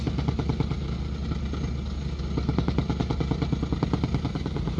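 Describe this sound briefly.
Two petrol tamping rammers (jumping-jack compactors) running together, their small engines buzzing as the feet pound the soil in rapid steady blows. They are compacting backfill.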